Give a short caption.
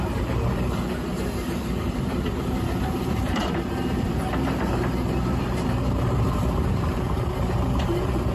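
JCB 3DX backhoe loader's diesel engine running steadily while the backhoe digs soil.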